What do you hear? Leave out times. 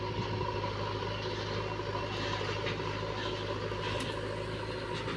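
Diesel engines of a JCB 3DX backhoe loader and a Mahindra tractor idling, a steady drone that holds one pitch.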